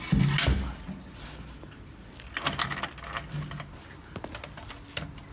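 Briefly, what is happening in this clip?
Irregular knocks and clicks from a steel fuel tank and floor jack being handled as the tank is worked up into place under the car.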